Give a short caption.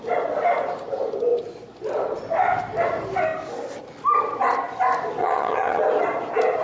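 Dogs barking in a shelter kennel, mixed with a person's voice talking.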